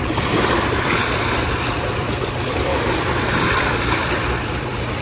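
Steady rush of flowing water with no distinct events.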